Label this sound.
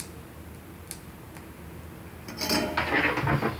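soldering iron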